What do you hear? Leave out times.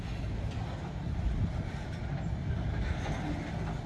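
Freight wagons of a bauxite train rolling past close by: a steady low rumble of wheels on rail.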